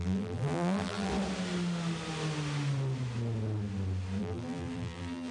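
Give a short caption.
2008 Mitsubishi Lancer's four-cylinder engine revved through a custom aftermarket exhaust while stationary.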